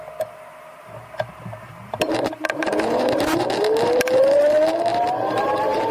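Dualtron Eagle Pro electric scooter's motor whining, rising steadily in pitch as the scooter accelerates from about two seconds in. Before that it is quieter, with a few clicks and knocks.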